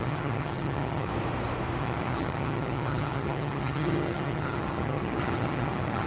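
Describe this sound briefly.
Road traffic: a steady hum of passing motor vehicles.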